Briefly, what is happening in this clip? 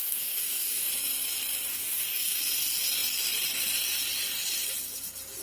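Flow IFB 6012 CNC abrasive waterjet cutting steel plate: a loud, steady hiss from the ultra-high-pressure jet, with steady low tones from the machine underneath.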